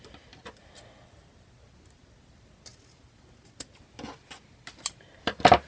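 Scissors snipping the ends of a black wired ribbon: scattered sharp clicks of the blades, with a louder knock about five and a half seconds in.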